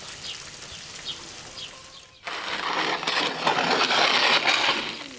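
A large round metal baking pan scraping across the brick floor of a wood-fired oven as it is dragged out, a loud grating noise lasting about three seconds from just before the middle. Faint bird chirps before it.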